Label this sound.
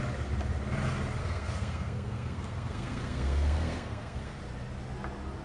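vehicle engine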